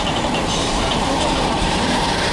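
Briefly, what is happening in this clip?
Motor vehicle noise on a road.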